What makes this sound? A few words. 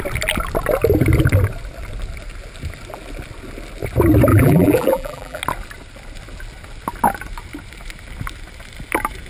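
water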